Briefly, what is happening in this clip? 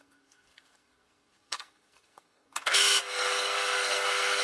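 Metal lathe running and winding spring steel (piano) wire onto a mandrel in the chuck to form a coil spring.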